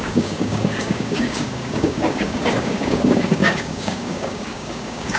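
Small puppies yapping, short high barks scattered at irregular intervals, over a low scuffling background.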